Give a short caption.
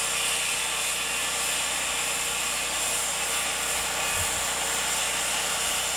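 Electric circular saw cutting into a wooden post.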